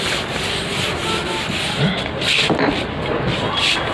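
Wooden-backed chalkboard duster rubbing back and forth across a chalkboard, wiping off chalk writing: a steady scrubbing, with a couple of louder strokes a little after two seconds in.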